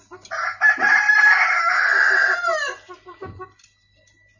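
A rooster crowing once: a loud, drawn-out crow starting about half a second in and falling away in pitch near three seconds. Under and around it, a chicken clucks in a rapid, even series of about five clucks a second that stops before the end.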